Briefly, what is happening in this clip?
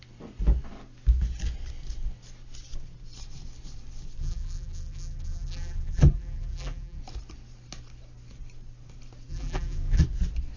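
A stack of Bowman Draft baseball cards being handled and flipped through: faint sliding and rustling of card stock with a few sharp taps. A low steady hum runs underneath.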